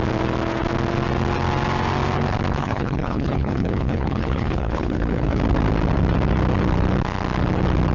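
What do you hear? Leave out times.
A 1984 Ford Falcon XD Group C racing car's V8 engine at race pace, heard very loud from the front bumper, its revs climbing several times as it accelerates through the corners. Throughout, it sits under a heavy rush of wind and road noise.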